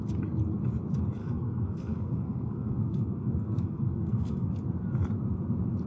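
Eating sounds: scattered small clicks and crunches of a spoon and of food picked apart by hand, over a steady low rumble.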